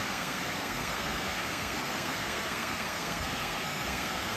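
Water pouring over the full crest of a masonry dam and falling into the pool below: a steady, even rushing noise.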